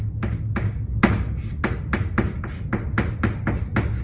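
Chalk on a blackboard as characters are written: a quick, irregular series of sharp taps and short scrapes, about four or five a second.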